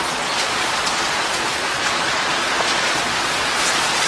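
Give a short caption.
Wind blowing through trees and native bush, the leaves rustling in a steady breeze that swells and eases a little, with a few faint short ticks.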